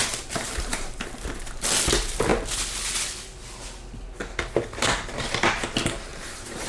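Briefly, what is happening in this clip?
Box of Panini Totally Certified football card packs being opened and the packs handled: irregular crinkling and tearing of the wrappers, with light knocks of cardboard.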